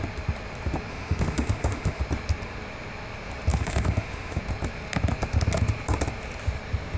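Typing on a computer keyboard: quick runs of key clicks in four or five short bursts with brief pauses between them.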